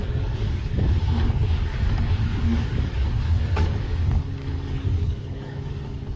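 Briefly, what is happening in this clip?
Wind buffeting the microphone of a camera mounted on a bicycle riding a dirt trail, mixed with the rumble and rattle of the bike over the ground.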